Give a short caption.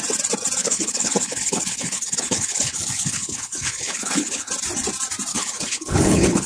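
Pencil lead scratching and rubbing on drawing paper in many short sketching strokes.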